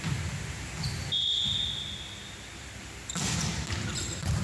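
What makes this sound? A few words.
volleyball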